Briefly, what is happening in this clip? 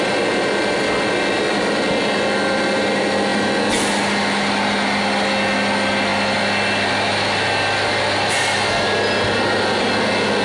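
Pneumatic vacuum powder conveyor running while it conveys milk powder to a mixer: a steady machine hum with several constant tones, broken by four short, sharp hisses of air.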